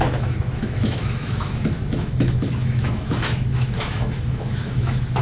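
A pen tapping and sliding on an interactive whiteboard as an equation is written: a scatter of small, irregular clicks and ticks over a steady low room hum.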